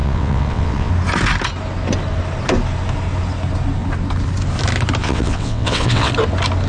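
Truck engine idling, heard from inside the cab as a steady low hum, with a handful of sharp clicks and knocks, the loudest about a second in and a cluster near the end.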